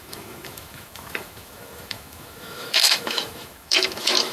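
Small plastic model-kit parts clicking and clacking as they are handled and set down. A mostly quiet stretch with faint ticks, then a cluster of sharp clicks about three seconds in and another about a second later.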